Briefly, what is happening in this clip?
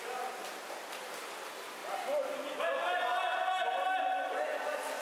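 Water polo play: steady splashing from swimmers in the pool.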